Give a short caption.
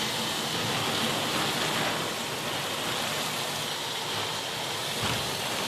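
Tap water running steadily into a stainless steel sink over noodles being rinsed by hand.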